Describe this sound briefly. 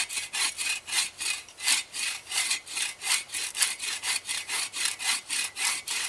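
Hand saw cutting through a wooden post with back-and-forth strokes. A few scattered strokes come first.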